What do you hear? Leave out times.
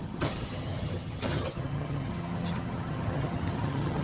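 City route bus heard from inside the cabin as it drives, its engine a steady low hum.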